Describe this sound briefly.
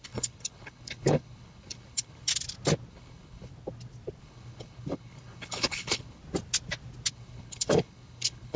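Irregular sharp clicks and taps of small plastic gaming pieces being handled and set down on a tabletop: red X-Wing attack dice and miniature ship bases placed by hand, a few dozen separate knocks spread through the whole stretch.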